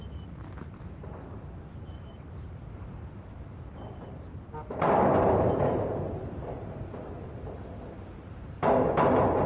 Al-Qahira, Ägypten - metal & wind
recorded during a soundArtWorkShop held by ludger hennig + rober rehnig @ GUC activityWeek 2012 with:
nissmah roshdy, amira el badry, amina shafik, sarah fouda, yomna farid, farah.saleh, alshiemaa rafik, yasmina reda, nermin mohab, nour abd elhameed
recording was made with:
2 x neumann km 184 (AB), sounddevice 722